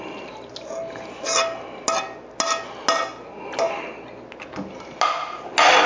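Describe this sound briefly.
Metal ladle clinking and scraping against a nonstick pan and a ceramic bowl as food is tipped from the pan into the bowl.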